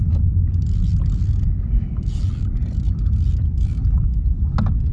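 Wind buffeting the microphone and sea water slapping against a kayak hull, with scattered faint clicks and a short higher-pitched squeak about four and a half seconds in.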